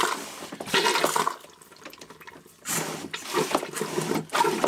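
A boat's marine toilet flushing, water rushing through the bowl in two spells with a short lull about two seconds in.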